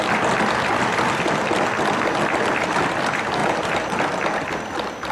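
A large group applauding with many hands clapping, a dense and steady patter that begins at once and fades near the end.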